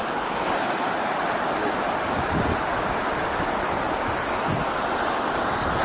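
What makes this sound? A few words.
river rapids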